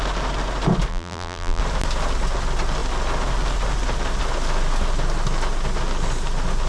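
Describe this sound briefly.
Heavy rain mixed with small hailstones beating down: a steady hiss full of sharp, irregular ticks from the stones striking.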